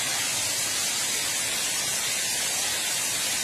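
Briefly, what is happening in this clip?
Heavy hailstorm: hailstones pelting pavement and the surfaces around them, a loud, dense, unbroken hiss of impacts, strongest in the high range.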